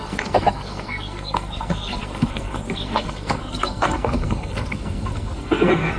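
Irregular hoof knocks and shuffles from horses standing about on hard ground, with a louder rustle near the end.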